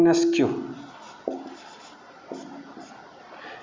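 Marker pen writing on a whiteboard: faint short strokes about a second apart, following a drawn-out spoken word at the start.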